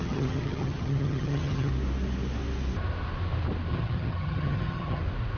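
Boat's outboard motor running steadily, with wind and water noise. About two and a half seconds in, the engine's tone changes abruptly to a slightly higher hum.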